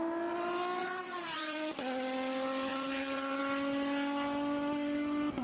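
Race car engine running hard, its note climbing slowly. There are two sharp cracks, about two and five and a half seconds in, the note dropping at the first as the car changes gear.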